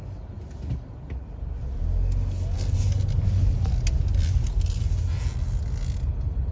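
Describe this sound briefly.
A car driving, heard from inside the cabin: a steady low rumble of engine and road noise.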